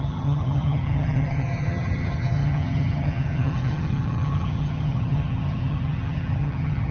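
A low, steady engine rumble, swelling about half a second in and holding.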